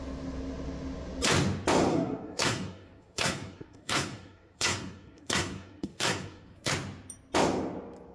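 Ten suppressed 9mm pistol shots through a YHM R45 suppressor with subsonic Hush ammunition, fired at an even pace about 0.7 seconds apart. Each shot rings briefly off the walls of an indoor range.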